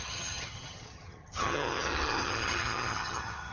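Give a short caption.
A man's deep, rhythmic breathing.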